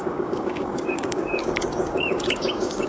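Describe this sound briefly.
Small birds chirping in quick, short calls over a steady background hiss with scattered faint clicks.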